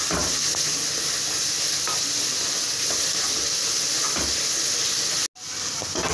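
Sliced onions, green chillies, ginger and garlic sizzling steadily in hot coconut oil in a kadai while being sautéed until soft, stirred with a wooden spatula that knocks and scrapes against the pan a few times. The sizzle cuts out for an instant near the end.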